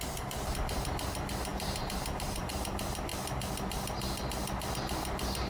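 Diesel AdBlue (DEF) injector pulsing during a dosing test, spraying into a plastic jug in rapid, evenly spaced hisses over a steady low hum. The injector has just been cleaned of crystallised AdBlue, and its spray pattern is improving.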